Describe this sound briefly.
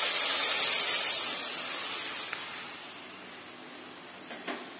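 Boiling water poured onto hot oil and sautéed onions in an aluminium kadai.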